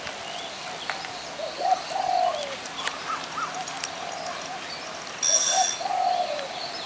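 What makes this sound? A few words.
dove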